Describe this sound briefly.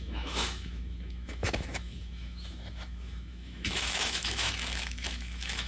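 A husky nosing through torn stuffed toys and loose stuffing on a wooden floor.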